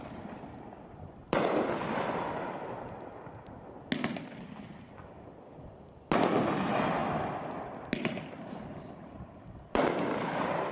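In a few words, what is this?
fireworks cake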